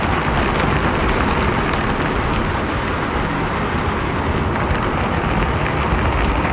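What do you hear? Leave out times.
Steady rain.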